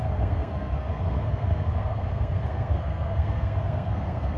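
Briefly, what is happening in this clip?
Low, steady rumble inside the cab of an electric Tesla Cybertruck pulling away slowly while towing a travel trailer: road and running-gear noise with a faint steady hum over it, and no engine sound.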